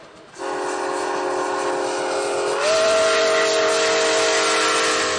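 Steam locomotive whistle: one short toot, then a long blast of several notes at once whose pitch steps up about halfway through, over a steady hiss.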